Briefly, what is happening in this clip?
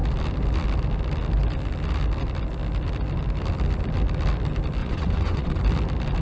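Car driving along an unsealed gravel road, heard from inside the cabin: a steady low rumble of tyres and engine with a constant fine crackle of gravel under the tyres.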